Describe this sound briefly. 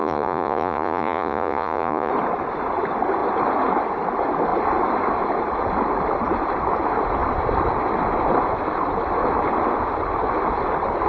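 Creek water rushing steadily over a shallow riffle.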